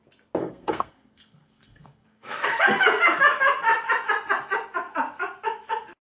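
A woman and a young man laughing hard together: a long run of rapid laughing pulses, about four or five a second, starting about two seconds in and cutting off suddenly near the end, after a short sound about half a second in.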